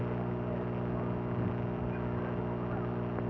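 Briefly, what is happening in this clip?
A steady, unchanging machine hum made of many pitched tones.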